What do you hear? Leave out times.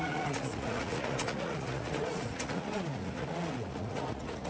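Ford Focus WRC's turbocharged four-cylinder rally engine at full stage pace, heard from inside the cabin.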